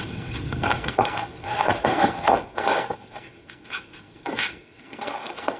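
Irregular light clicks and knocks of handling, several short sharp ones spread over the first few seconds, then the sound cuts off to dead silence shortly before the end.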